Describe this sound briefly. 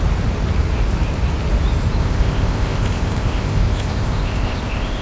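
Steady low rumble with faint, scattered bird chirps now and then.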